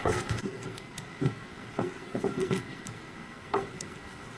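Light, irregular clicks and rustles of fingers handling thin wire leads and covering their soldered joints.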